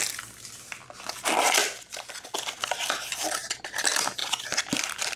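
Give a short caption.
Cardboard trading-card boxes being torn open and wrapped card packs crinkling as they are handled and stacked: irregular tearing and rustling.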